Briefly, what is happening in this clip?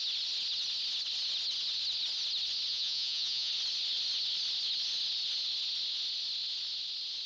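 A large flock of baby chicks peeping.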